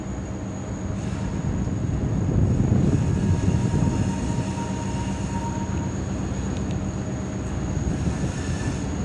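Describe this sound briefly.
Diesel-electric freight locomotives running as they pass close beneath.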